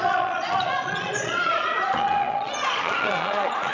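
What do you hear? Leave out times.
A basketball being dribbled on a hardwood gym floor during play, with players and spectators shouting and talking throughout, all echoing in the gym.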